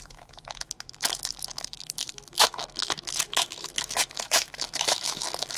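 Foil wrapper of a Panini XR football card pack being torn open and crumpled by hand: a dense run of sharp crinkling crackles.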